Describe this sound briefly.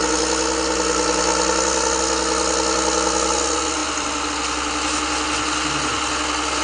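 Radio-controlled model construction machines, a metal excavator and a model articulated dump truck, running with a steady engine-like hum.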